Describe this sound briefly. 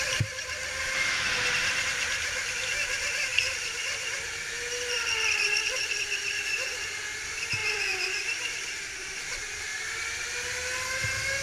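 Electric go-kart motor whining from the driver's seat, its pitch rising and falling in long sweeps as the kart speeds up down the straights and slows for the corners. A few sharp knocks sound along the way.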